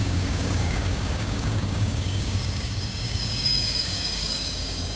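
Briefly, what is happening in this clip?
Double-stack container well cars rolling past with wheel noise, their wheels squealing high and steady.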